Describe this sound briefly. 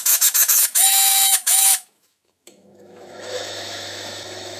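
Metal clicking and scraping as a screwdriver works at a slotted steel CO2 airgun cartridge clamped in a vise.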